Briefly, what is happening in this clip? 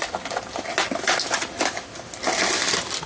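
Crinkling and tearing of blind-box packaging being opened by hand, with scattered clicks and taps of handling.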